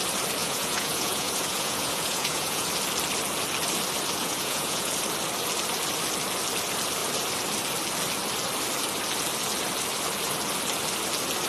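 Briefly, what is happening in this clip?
Rain falling steadily, an even hiss of many drops with no thunder.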